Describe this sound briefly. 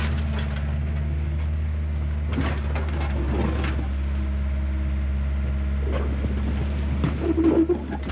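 Diesel engine of a 1990 Yanmar B50 mini excavator running steadily as it digs wet mud and debris, with several clanks and scrapes of the bucket.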